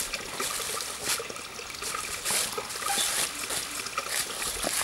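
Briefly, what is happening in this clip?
Spring water trickling and splashing, an irregular running patter with small splashes.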